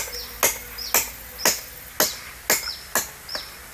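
Chopping blows into the bark of an agarwood (gaharu) tree trunk, the kind of cutting used to wound the tree so that it forms resin. Seven sharp, even strikes come about two a second and stop shortly before the end.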